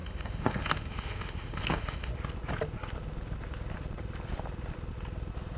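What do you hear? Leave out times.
Rustling and footsteps through dry leaf litter and brush, with a few sharp crackles of snapping twigs and leaves, over a steady low rumble of handling noise on a gun-mounted microphone.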